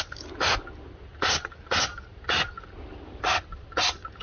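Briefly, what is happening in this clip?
Hand trigger spray bottle squirting wheel cleaner onto an aluminium alloy wheel.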